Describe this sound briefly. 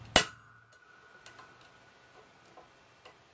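Scattered sharp metal clicks and taps from snap-ring pliers working the steel retaining ring of a control arm bushing, about a dozen in all.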